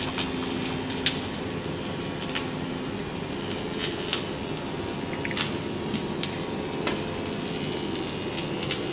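Laser welding a copper tube onto a solar absorber plate: a steady hiss with irregular sharp crackling pops, the loudest about a second in.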